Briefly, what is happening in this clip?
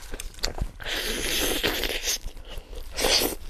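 Close-miked crunching and chewing of crispy battered fried chicken.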